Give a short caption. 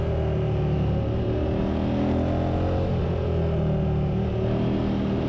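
KTM 1290 Super Duke R's V-twin engine under a rider at speed, revving up and dropping back again and again as it accelerates and rolls off.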